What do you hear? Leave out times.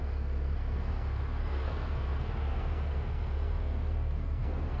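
Motor vehicle driving: a steady low engine drone with road noise.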